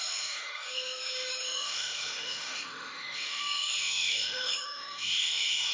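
Handheld angle grinder grinding the edge of a steel bracket plate: a grinding hiss over the motor's steady whine. It eases off briefly a few times as the disc comes off the metal and is loudest near the end.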